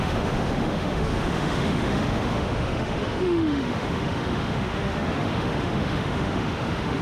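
Whitewater rapid rushing steadily, with wind buffeting the microphone. A brief falling tone sounds about halfway through.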